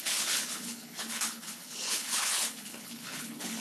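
Gift wrapping paper being torn and rustled as a present is unwrapped, in several short irregular bursts.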